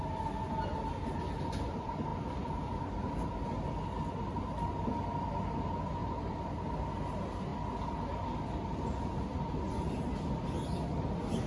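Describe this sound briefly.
Kawasaki & CSR Sifang C151B metro train running, heard from inside the passenger car: a steady low rumble of wheels on track with a thin, steady high whine.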